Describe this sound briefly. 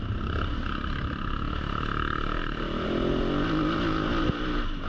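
Enduro motorcycle engine running over a rough trail, its pitch rising and falling as the throttle is opened and closed, over a steady low rumble.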